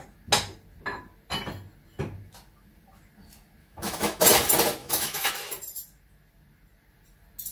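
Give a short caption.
Household handling sounds.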